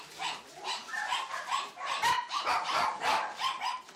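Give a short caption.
Many dogs in shelter kennel crates barking and yipping at once, a loud, unbroken din of overlapping barks.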